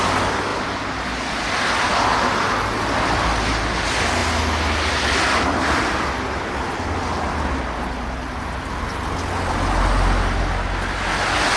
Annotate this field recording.
I'm not sure of the exact time and date of this recording; it was in October some time in 2002. It was one of those really sunny but really cold days. I had a minidisc player and a microphone borrowed from the radio department at University. I was mapping the sounds of the site where I had lived on a road protest in 1997, starting with this sound - the sound of the traffic that thundered over our heads when we slept beside the road in our thin tree houses and in our tents.